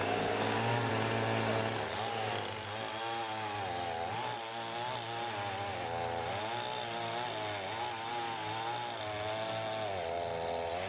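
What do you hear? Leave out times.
Huter chainsaw running at high speed while cutting through rotten firewood logs. Its pitch keeps dipping and rising as the chain bites into the wood and frees again.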